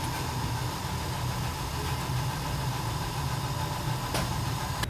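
Steady whir of a repair-bench machine's motor or fan, with a low hum and a faint steady whine. It stops suddenly with a click about five seconds in.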